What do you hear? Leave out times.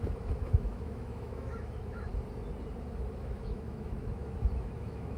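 A cloud of honeybees buzzing steadily around an open hive as a package of bees is shaken in; the bees are a little agitated.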